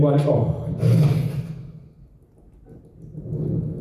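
Speech only: a poet declaiming an isiZulu praise poem into a stage microphone, two drawn-out phrases in the first two seconds and then a pause.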